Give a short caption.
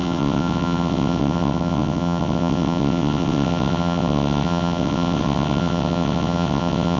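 Honda GCV160 single-cylinder engine running a pressure washer pump, running well on a newly replaced carburetor.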